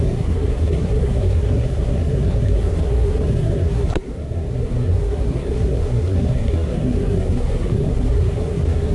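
Steady low machinery hum and rumble with a couple of constant tones running under it. A single sharp click about four seconds in, after which the level briefly dips.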